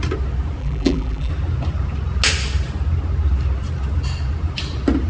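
Hard plastic clicks and knocks as a clear dust container is fitted onto a handheld vacuum cleaner's body and its buckles are snapped shut. One sharp snap about two seconds in is the loudest, with lighter knocks before and after, over a steady low hum.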